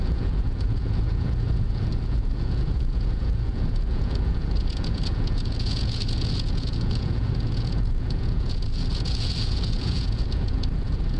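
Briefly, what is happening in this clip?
Road noise inside a car driving in the rain: a steady low rumble of tyres and engine, with a higher hiss of wet road and rain that swells and fades several times.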